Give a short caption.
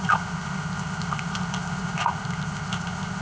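Water trickling in a terrarium over a steady low hum, with short bright plinks of dripping water.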